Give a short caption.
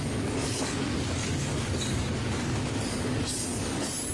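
Union Pacific double-stack intermodal freight cars rolling past close by: a steady rumble of steel wheels on the rails, with clicks from the wheels and brief high wheel squeals now and then.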